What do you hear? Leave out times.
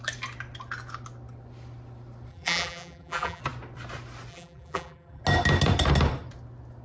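Eggs cracked one after another against the rim of a glass mixing bowl.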